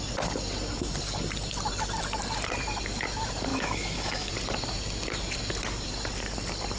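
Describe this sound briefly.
Western lowland gorillas feeding on wild mangoes: faint, scattered crunches and snaps of chewing and breaking vegetation.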